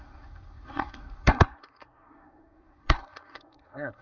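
Shotgun blasts at flying ducks: two almost together about one and a half seconds in, then a third about three seconds in, with lighter clicks just after it. Near the end come two short pitched calls.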